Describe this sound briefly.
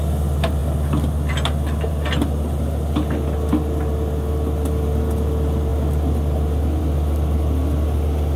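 Hitachi 210 excavator's diesel engine running steadily at working speed while it loads a dump truck.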